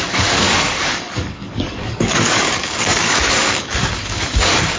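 Clear plastic packaging rustling and crinkling as it is handled, in uneven bursts, with a few dull thumps.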